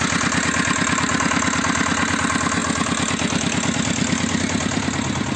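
Homemade tractor's Lifan 6.5 hp single-cylinder engine running steadily with an even, rapid putter as the tractor drives along.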